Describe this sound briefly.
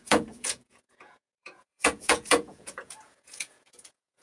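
Dead blow hammer striking a bench chisel in quick little taps, chopping waste out of a hardwood lap-joint notch.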